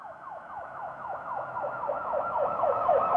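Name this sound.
police siren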